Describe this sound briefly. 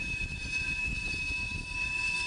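Coal train hopper cars rolling past: a steady low rumble of wheels on rail.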